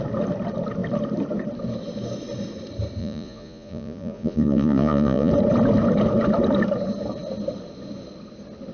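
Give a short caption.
Scuba diver breathing through a regulator underwater. Each breath is a short hissing inhale through the demand valve.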